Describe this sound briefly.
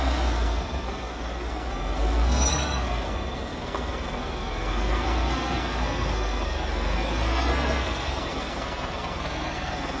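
Caterpillar 950C wheel loader's diesel engine running with a deep rumble, its loudness swelling and easing several times.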